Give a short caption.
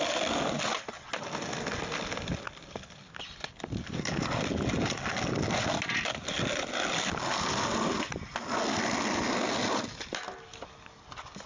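Skateboard wheels rolling on rough concrete, with sharp clacks of the board popping and landing.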